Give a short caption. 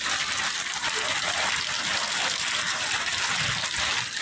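Steady rain falling on water and wet ground: an even hiss made up of many small drop ticks.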